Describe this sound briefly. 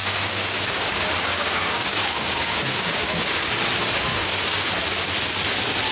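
Steady hiss of water spraying and pouring down from a splash-pad water-play structure onto the wet deck, much like heavy rain, with faint voices in the background.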